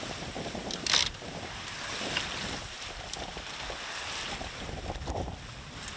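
Wind buffeting the microphone and water washing past the hull of a sailboat under way, with a single sharp clack about a second in.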